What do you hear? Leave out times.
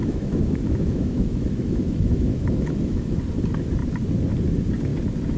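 Wind rumbling on the microphone of a helmet or chest camera as a mountain bike rolls down a rocky gravel trail, with scattered clicks and rattles from the tyres on loose stones.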